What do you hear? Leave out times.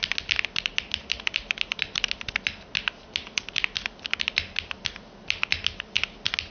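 Continuous fast typing on a QwertyKeys CUB65 65% custom mechanical keyboard with an aluminium case and Owlab Neon switches on a POM plate. A rapid, dense stream of key clicks with a slightly clacky tone.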